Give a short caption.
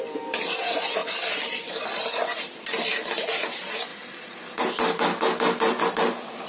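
A spatula stirring and scraping thick yogurt gravy around a hot pan, with a low sizzle.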